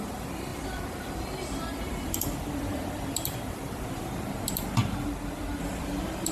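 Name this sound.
computer mouse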